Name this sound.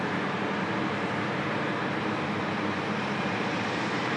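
scraper engine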